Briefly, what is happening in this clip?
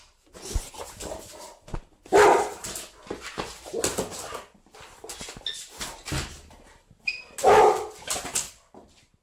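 Bullmastiff barking in play.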